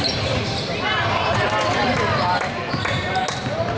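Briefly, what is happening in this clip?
Sounds of a basketball game in a large gym: a basketball bouncing on the hardwood court amid the calls and shouts of players and spectators, all echoing in the hall.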